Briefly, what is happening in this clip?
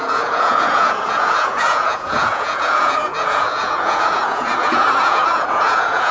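A flock of white layer hens clucking, many calls overlapping without a break.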